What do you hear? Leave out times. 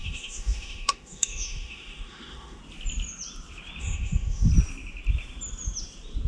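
Small songbirds calling: repeated short chirps that fall in pitch and several buzzy trills, over an uneven low rumble.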